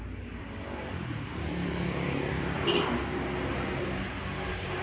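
A motor vehicle's engine running and passing close by, growing louder about a second in and easing off near the end. A short sharp sound comes near the middle.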